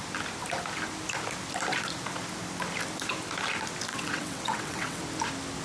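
Soft pea-starch jelly being pushed with a spoon through a perforated plastic steamer tray, its strands dripping and plopping into a basin of cold water. Irregular small drips and wet squishes, several a second.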